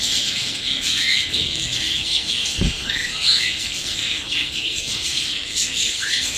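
A flock of budgerigars twittering and chattering without a break, with short louder chirps now and then. A brief low thump about two and a half seconds in.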